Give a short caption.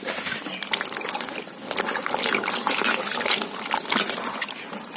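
Cut vegetables being washed by hand in a steel pot of water: irregular splashes and drips as handfuls are dropped into the water and lifted out.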